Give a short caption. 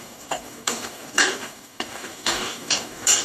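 Light clinks and taps of kitchenware as the last of the dhokla batter is scraped and knocked out of a bowl into a greased steel bowl.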